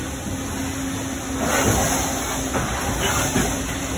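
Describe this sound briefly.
Milacron Roboshot injection molding machines running.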